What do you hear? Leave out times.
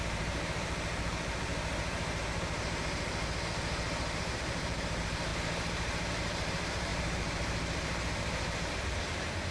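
Single-engine light aircraft's piston engine and propeller running steadily, heard inside the cockpit on final approach.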